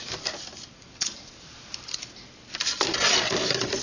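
Hard plastic clicks and clatter from a manual die-cutting machine's fold-out platform and cutting plates being handled, with a sharp single click about a second in and a denser run of clatter near the end.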